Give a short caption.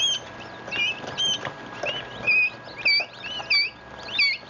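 Quail chicks peeping.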